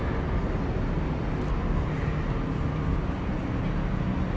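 Steady low rumble and hiss inside a moving Roosevelt Island Tramway cabin as it travels along its cables, with a faint hum underneath.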